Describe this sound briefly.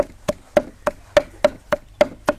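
Steel cleaver chopping repeatedly on a thick wooden stump block, mincing fish with chilies and herbs.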